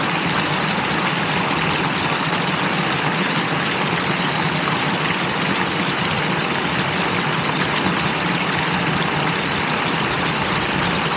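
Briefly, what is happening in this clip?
Small fountain jets splashing steadily into a stone basin: an even, unbroken rush of water, with a low steady hum underneath.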